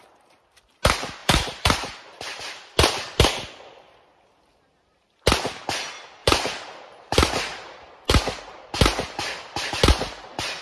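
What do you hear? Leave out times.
Competition pistol fire during a practical shooting stage: shots in quick pairs and short strings of two to four, separated by pauses while the shooter moves to new positions, each crack trailing off briefly.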